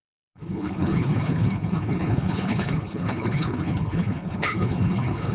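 Chopped garlic and coriander frying in oil on a large flat iron tawa, a steady noisy hiss over a low rumble, starting after a moment of silence. One sharp click about three-quarters of the way through.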